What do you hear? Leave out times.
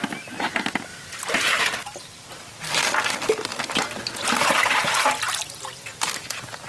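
Wet pieces of cracked mud crab shell and claws clattering and scraping against a large aluminium bowl as they are turned over by hand. The noise comes irregularly.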